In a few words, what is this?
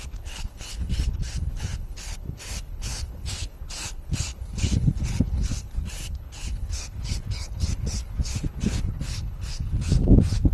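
rubbing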